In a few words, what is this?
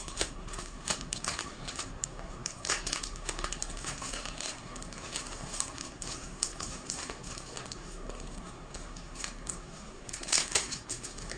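card pack wrapper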